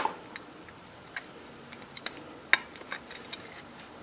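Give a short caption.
Light metal clicks and taps as a bolt and spacer are fitted through a steel differential mounting plate and the bolt is threaded in loosely by hand.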